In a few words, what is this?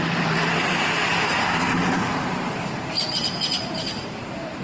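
bird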